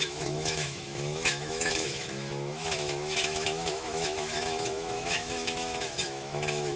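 Backpack brush cutter engine running under load, its pitch wavering up and down as the cutting head bites into weeds and brush, with repeated short sharp swishes of stems being struck and cut.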